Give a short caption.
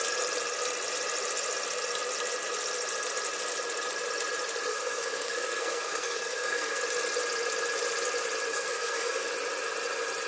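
Maxwell Hemmens Max 11 model steam engine and its boiler running steadily on low pressure, about 30 psi, with the boiler quite loud: a continuous sound with several held tones.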